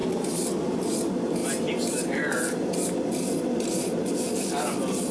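Steel wire brush scrubbing the forge-welded wire cable on the anvil in quick back-and-forth strokes, about two to three a second, knocking off scale. A loud steady rushing noise runs underneath.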